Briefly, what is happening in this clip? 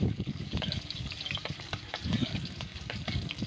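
Chopped garlic, sliced red onion and ginger frying in oil in an aluminium wok.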